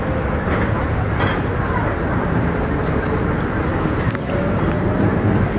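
Steady outdoor street noise with faint voices of people nearby.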